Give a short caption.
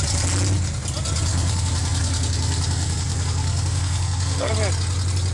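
Jeep Wrangler's V8 engine, heard close and loud, revving in surges under load as the Jeep crawls over rocks.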